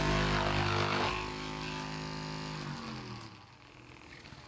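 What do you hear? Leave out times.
Handheld percussion massage gun running against a patient's back with a loud, steady motor buzz.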